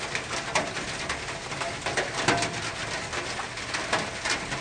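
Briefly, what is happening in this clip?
Rain on a tin roof: a steady hiss of rainfall with irregular sharp drops ticking on the metal.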